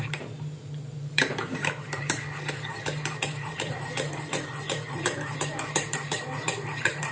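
Metal teaspoon stirring cream honey into tea in a ceramic mug, clinking against the sides in a quick, irregular run of light taps, with a short pause about half a second in.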